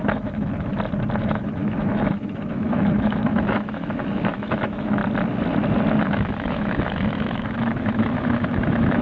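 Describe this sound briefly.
Burley bicycle trailer rolling along the road behind a bike, with rattles and knocks from the trailer and a rushing road-and-wind noise.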